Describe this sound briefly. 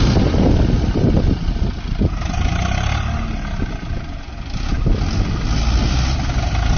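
Diesel tractor engines of a Mahindra Arjun Ultra DI 555 and a Swaraj FE 744 running hard, revving up and easing off several times as they work to free the Mahindra from deep mud.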